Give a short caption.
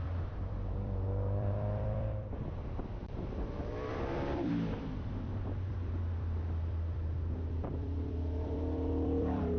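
Car engine accelerating and easing off along a winding road.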